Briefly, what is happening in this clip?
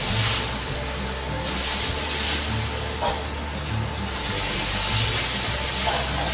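Sous-vide pork steaks sizzling as they sear in a very hot wok.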